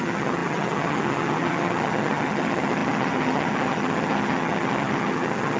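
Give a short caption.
A 23-head Allise computerized embroidery machine running steadily, its heads stitching a design.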